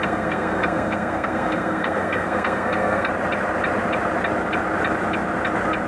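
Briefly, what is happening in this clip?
Volvo FM truck's diesel engine running low and steady, heard inside the cab.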